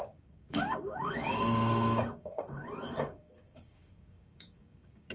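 Kenmore 385 sewing machine motor running with the bobbin winder engaged: a click, then a whine that rises in pitch and holds for about a second and a half, stops, and rises again briefly. The bobbin is failing to wind.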